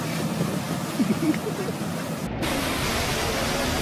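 Heavy rush of water from a high-pressure jet, with a few brief vocal sounds about a second in. About two and a half seconds in it cuts abruptly to the steady rush of water flowing over an artificial surf-wave ride.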